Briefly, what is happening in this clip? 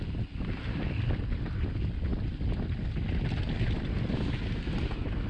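Wind buffeting the microphone over the rumble and rattle of a mountain bike riding a dirt trail, with many small knocks throughout.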